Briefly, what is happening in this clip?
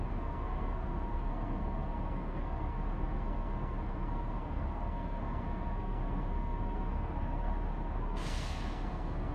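Putzmeister truck-mounted concrete pump running at a steady speed with a steady whine.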